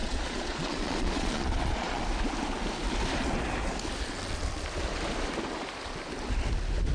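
Wind buffeting the microphone in uneven low rumbles over the steady wash of small waves lapping at a lake shore.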